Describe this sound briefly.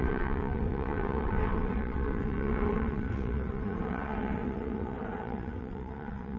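Electrolysis bath fizzing as gas bubbles stream off a rusty tool, over a steady low rumble.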